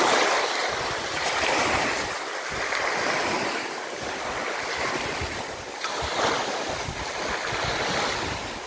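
Wind buffeting the microphone, a rushing noise that rises and falls in gusts.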